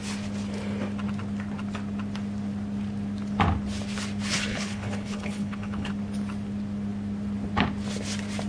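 Soft rustling of a piping bag being squeezed as dough is piped into a biscuit mould, with two faint taps, one about a third of the way in and one near the end, over a steady low hum.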